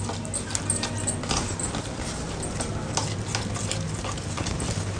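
A steel spoon stirring and scraping a thick flour paste in a stainless steel bowl, with quick, irregular clinks and scrapes of metal on metal as the lumps are worked out of the batter.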